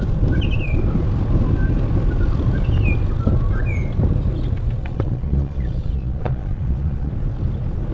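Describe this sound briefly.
Steady wind rumble and tyre noise on a bicycle-mounted camera's microphone while riding.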